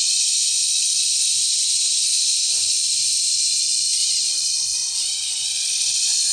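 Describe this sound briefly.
Cicadas giving their loud, steady, high-pitched buzzing mating call.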